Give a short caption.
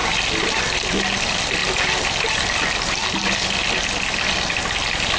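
Vegetable tempura deep-frying in a pot of hot oil: a steady sizzle and crackle of bubbles, the moisture in the vegetables escaping into the oil.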